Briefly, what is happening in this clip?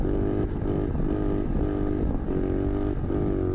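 Honda Monkey minibike fitted with a 72cc single-cylinder four-stroke engine being ridden, its engine note rising and falling again and again as the throttle is opened and eased.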